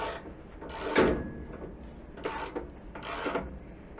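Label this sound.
ratchet wrench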